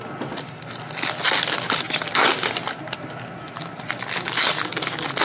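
Foil trading-card pack wrappers crinkling as packs are handled and opened by hand, in several short bursts with quieter rustling between.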